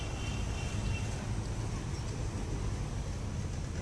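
Busy road traffic running steadily: a constant low rumble of engines and tyres.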